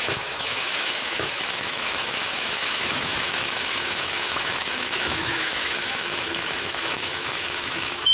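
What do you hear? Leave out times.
Curry paste and grated cucumber sizzling in hot oil as a spatula stirs and scrapes the pan.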